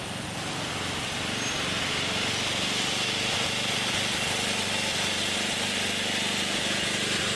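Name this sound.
lawn tractor engine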